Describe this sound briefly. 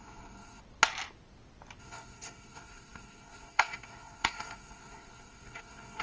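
Scattered sharp plastic clicks and snaps from a Jazwares Micro Galaxy Squadron Inquisitor Transport Scythe toy starship as its wings are folded and moved into position.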